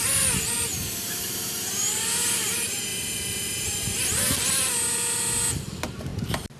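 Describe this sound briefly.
Motors of a small toy quadcopter whirring in repeated bursts, speeding up and slowing down as the controller's throttle is worked.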